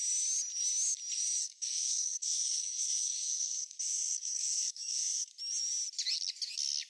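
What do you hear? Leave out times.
Recorded swiftlet calls, the kind played from a swiftlet house to lure edible-nest swiftlets: a dense chorus of high chirps and twittering.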